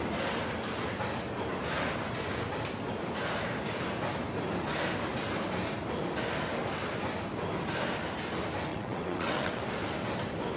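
Train running on the rails: a steady rumble with wheels clicking and rushing over the track at irregular intervals about every second.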